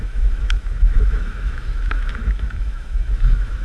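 Dog sled gliding along a snow trail: a steady rumble and hiss of the runners on snow, mixed with wind on the microphone, and a few light clicks.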